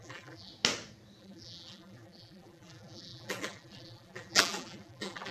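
Scissors cutting open a plastic-and-foil packet of dog chew sticks: a few sharp snips, with the packet crinkling between them.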